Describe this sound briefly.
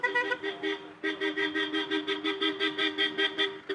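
Several car horns honking together in rapid, repeated short beeps at different pitches as a line of vehicles passes.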